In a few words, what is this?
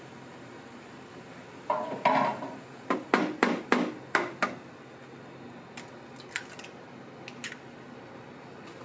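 kitchen utensils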